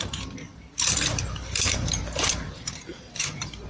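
Motorcycle front brake master cylinder and small metal tools being handled on a wooden table: an irregular run of clinks, rattles and scrapes in about five separate bursts.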